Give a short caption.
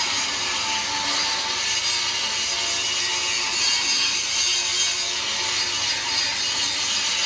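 Handheld electric angle grinder grinding steel, its motor whine rising and dipping as the disc is pressed into the work.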